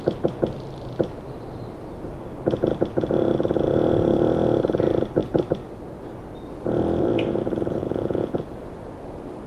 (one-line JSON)
{"title": "Utena, Lithuania, another squeaking tree", "date": "2021-04-13 15:50:00", "description": "my obsession with trees continues. another squeaking pine tree. this time the sound is produced not by two rubbing trees but by a single pine tree with two tops. first part of recording: geophone. second part: small omni", "latitude": "55.52", "longitude": "25.61", "altitude": "122", "timezone": "Europe/Vilnius"}